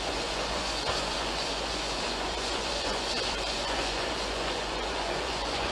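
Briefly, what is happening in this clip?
A passenger train approaching and running in along the station lines.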